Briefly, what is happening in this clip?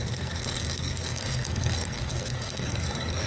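Stick-welding arc from a 1/8-inch Lincoln Excalibur 7018 electrode running an overhead fillet weld on a stiffener plate. It burns steadily as a continuous crackling hiss, over a steady low hum.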